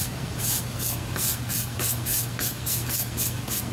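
Stencil brush dry-brushing paint across the face of a painted sign: faint, even brushing strokes, about four a second.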